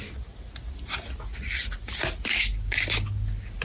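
Tarot cards being handled: the deck rustling as a card is drawn and laid into the spread on the table, with a few sharp taps of card stock about halfway through.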